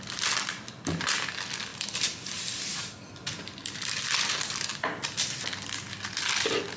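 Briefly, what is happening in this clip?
Wooden rolling pin pressing and rolling pie-crust dough between sheets of baking paper: the paper crinkles and rustles with each of many repeated strokes.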